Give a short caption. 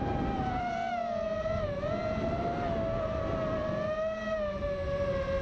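ImmersionRC Vortex Pro FPV racing quadcopter's brushless motors and propellers whining, heard from the camera on board, the pitch rising and falling as the throttle changes through the flight, with a rough rushing noise underneath.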